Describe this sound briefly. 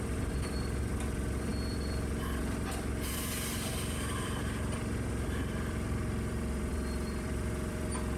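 Fukui Railway RETRAM low-floor tram heard from on board, running slowly with a low rumble that eases as it comes to a stop.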